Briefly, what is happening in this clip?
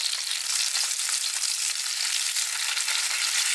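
Salmon fillets sizzling as they pan-fry in hot oil.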